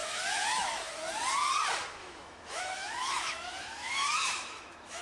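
FPV quadcopter's brushless motors whining, the pitch surging up and falling back about five times as the throttle is punched and eased, over a rushing hiss of air.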